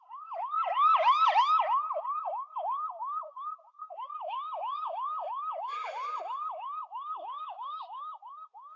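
Emergency vehicle siren in a fast yelp, about four rapid swoops a second, louder at first and fainter after a brief break about three and a half seconds in. Two short bursts of hiss come about five and a half and eight and a half seconds in.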